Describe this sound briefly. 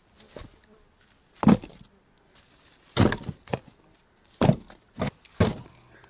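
Hand digging in earth: a dozen or more sharp thuds and knocks at uneven intervals as clods of soil and turf are pulled out and dropped, with insects buzzing faintly behind.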